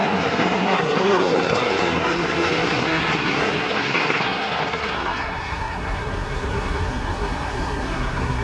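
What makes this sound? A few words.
propeller plane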